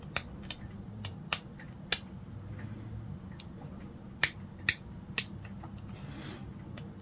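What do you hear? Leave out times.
Hobby sprue cutters snipping plastic miniature parts off the sprue: a scattering of sharp, irregular clicks.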